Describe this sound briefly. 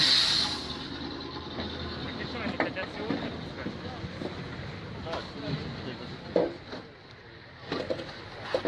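Steady low engine drone with indistinct voices in the background.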